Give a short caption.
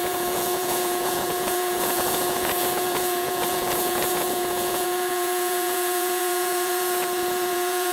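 A steady hum held on one pitch with overtones, at an even level throughout.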